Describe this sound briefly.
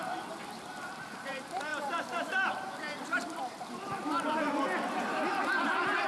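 Several men's voices shouting and calling over one another.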